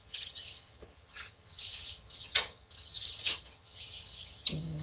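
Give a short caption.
Tape measure being handled and its blade run out.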